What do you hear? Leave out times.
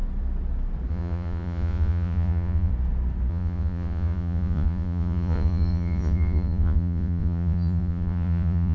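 Lotus Exige engine running at steady revs under way.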